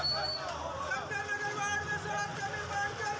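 A crowd of protest marchers shouting slogans together, with one long drawn-out call held for a couple of seconds that drops in pitch near the end. Underneath runs the steady low sound of a motorcycle engine close by.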